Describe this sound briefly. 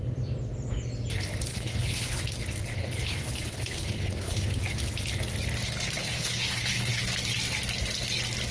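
A stream of running water pours and splashes onto mushroom pieces in a plastic basket to rinse them.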